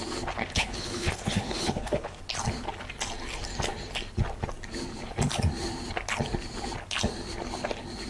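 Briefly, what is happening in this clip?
Close-miked eating sounds of a man chewing food: irregular sharp mouth clicks and smacks throughout.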